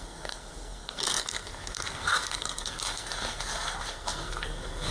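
Clear plastic wrapping on cosmetic products crinkling as they are handled. The crackles come irregularly, loudest a little over a second in and again about two seconds in.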